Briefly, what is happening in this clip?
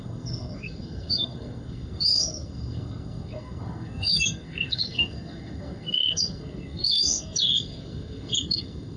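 Birds chirping in short, high calls on and off, over a faint low hum.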